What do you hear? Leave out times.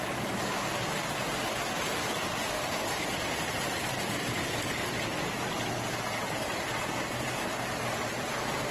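Electric model trains running on three-rail O gauge track: a steady rumble of wheels on the rails and motors, swelling and easing as the locomotives pass.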